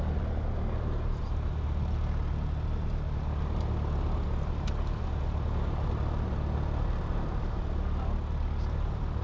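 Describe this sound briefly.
Piper PA-28 Archer's four-cylinder piston engine running steadily, a constant low drone heard in the cockpit.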